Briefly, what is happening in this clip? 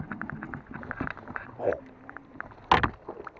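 Quick clicking and rattling from a Shimano Caenan baitcasting reel being handled.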